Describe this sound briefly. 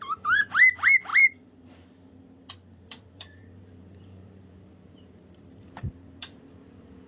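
Caged kaso-kaso bird whistling.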